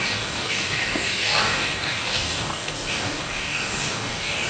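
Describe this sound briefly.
Tropical forest ambience.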